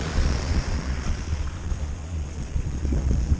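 Wind buffeting a helmet-mounted camera microphone, heard as a low, uneven rumble.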